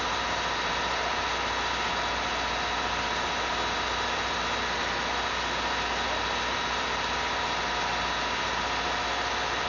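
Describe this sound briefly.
Excavator diesel engine and hydraulics running steadily at a low, even speed, with a steady high whine over the engine noise.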